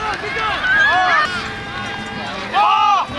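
Several voices shouting and yelling at once from spectators and players on the sidelines during a flag football play, with a loud shout about two and a half seconds in.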